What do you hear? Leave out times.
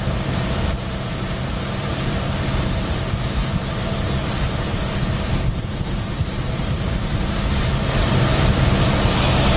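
Motorboat engine running at a steady drone, with wind and water noise.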